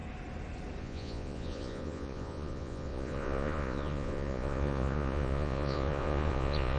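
Diesel freight locomotives in the distance, a low rumble growing steadily louder as the train approaches. A few short bird chirps sound over it.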